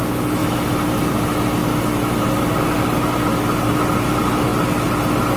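Steady hum of running aquarium equipment: a constant motor tone under an even hiss.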